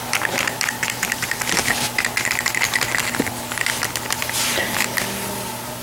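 Small plastic toy figures handled by hand: a doll and a saddled model horse tapped and knocked together in quick, irregular light clicks that die away about four and a half seconds in.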